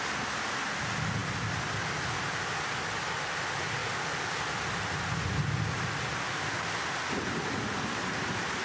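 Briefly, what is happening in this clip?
Heavy rain pouring down steadily.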